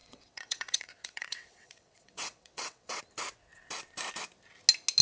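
Rhythmic scraping strokes, about three a second, like a hand working something against a surface, followed by a short knock near the end.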